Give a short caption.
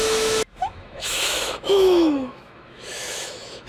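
A woman's gasps and breathy exclamations: a run of sharp intakes and outbreaths, two of them voiced as 'ooh' sounds falling in pitch, as she holds back laughter.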